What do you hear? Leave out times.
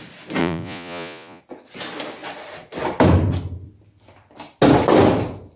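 Painted sheet-steel panels of a folding welding booth being unpacked and handled: irregular knocks and clatters against each other and the steel bench, with rustling of the foam packing sheets between them.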